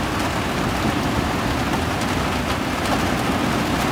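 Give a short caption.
Steady rain on an RV's roof heard from inside, a constant hiss with a few faint ticks of drops.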